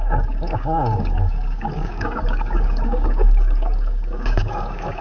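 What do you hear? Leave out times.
Underwater gurgling of a scuba diver's exhaled air bubbles, irregular and uneven, over a steady low rumble heard through the camera housing.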